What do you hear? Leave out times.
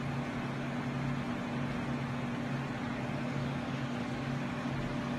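Steady low mechanical hum with an even hiss behind it.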